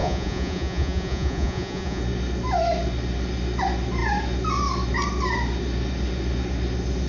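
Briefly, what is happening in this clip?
Cockapoo puppies whimpering and yipping.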